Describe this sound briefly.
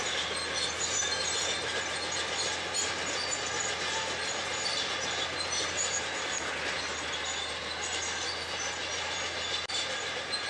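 Caterpillar D6 crawler dozer working: its diesel engine runs steadily under a constant clatter of steel tracks, with many short high squeals from the tracks.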